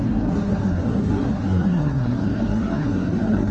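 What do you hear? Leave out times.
HTM GTL8 tram running along the track: a steady low rumble of motors and wheels on rails.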